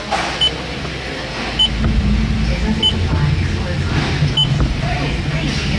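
Factory sat nav touchscreen beeping as its buttons are pressed: four short, high beeps spread over several seconds, over a low hum.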